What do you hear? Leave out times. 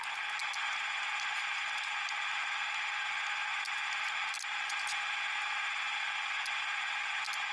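A steady hum with several faint tones, under scattered small clicks and taps of a soldering iron tip and tools against the pins of an amplifier's Darlington power pack during desoldering.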